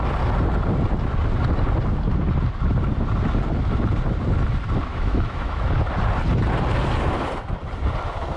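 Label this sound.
wind noise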